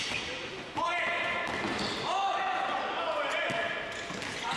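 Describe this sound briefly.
Voices calling and shouting across a reverberant sports hall during play, with repeated knocks of a futsal ball being kicked and bouncing on the hard court floor.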